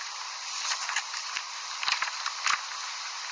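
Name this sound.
room tone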